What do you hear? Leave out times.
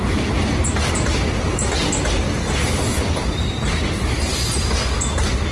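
An R68 subway train pulls into an elevated station. Its rumble builds as it comes in.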